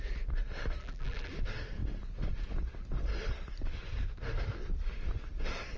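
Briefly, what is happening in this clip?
A runner's footsteps at running pace, close to the microphone, with hard, rhythmic breathing and a heavy low thumping throughout.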